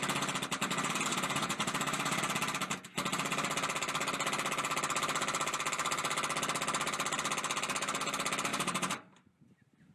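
Cordless DeWalt impact driver hammering galvanized roofing screws through a metal flashing plate into a shipping container's steel roof: a loud, rapid, continuous rattle of impacts. It breaks off briefly about three seconds in, then runs on and stops near the end.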